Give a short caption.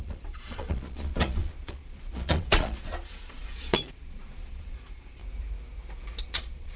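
Irregular clicks, knocks and scrapes of a car's interior trim panels being pried loose, pulled out and handled, over a constant low hum.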